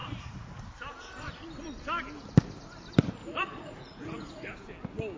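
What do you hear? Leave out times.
Football being kicked during a goalkeeping drill.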